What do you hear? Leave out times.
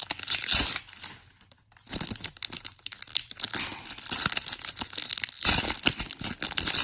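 Foil booster pack wrapper crinkling and tearing as it is opened by hand.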